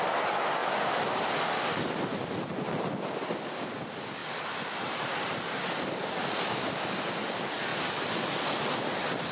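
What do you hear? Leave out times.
Storm surf crashing over wooden groynes and surging up a sloping sea wall at high tide, with strong wind buffeting the microphone.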